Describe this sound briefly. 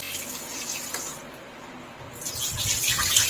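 Kitchen tap running into a plastic bowl of flat bean pods (papdi) in a steel sink, with hands stirring and rubbing the wet pods. It splashes louder in stretches as the pods are turned.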